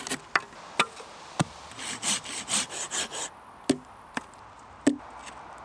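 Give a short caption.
Coarse-toothed hand saw cutting into a log in quick back-and-forth strokes, in two runs, with several sharp wooden knocks between and after them.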